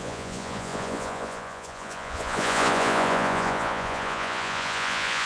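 Choppy sea water washing and wind buffeting the microphone, a steady rush that grows louder about two and a half seconds in.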